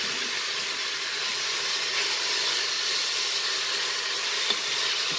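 Freshly added zucchini strips and onion sizzling in hot oil in the pot of a Moulinex Cookeo electric multicooker, set to brown on high heat: a steady frying hiss while a wooden spoon stirs them.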